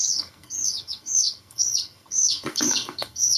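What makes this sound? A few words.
chick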